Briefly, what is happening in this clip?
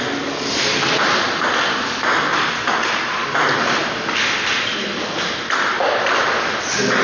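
Table tennis balls clicking off bats and tables in many quick, irregular taps, with people talking in the hall.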